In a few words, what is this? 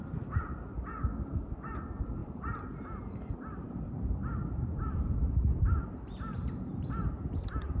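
crow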